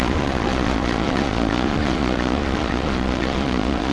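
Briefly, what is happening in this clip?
Steady low drone of a lorry engine heard from inside the back of the vehicle as it drives along a road, with a faint whine slowly rising in pitch.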